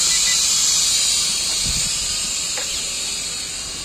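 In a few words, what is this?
drone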